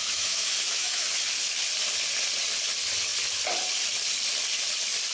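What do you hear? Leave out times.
Katla fish steaks shallow-frying in hot oil in a kadai.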